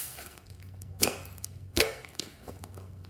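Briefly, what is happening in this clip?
Hands squishing, kneading and stretching a large mass of mixed slime.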